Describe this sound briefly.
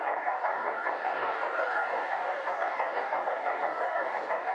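Garden-scale (G-scale) model train running along its track, heard from on board: a steady hum of its electric motor and gears, with the wheels rolling on the rails.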